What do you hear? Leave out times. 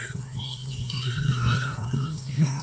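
Birds chirping and trilling in a morning chorus, many short calls overlapping.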